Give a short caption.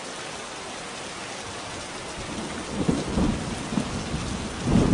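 Steady rainfall with rolls of thunder.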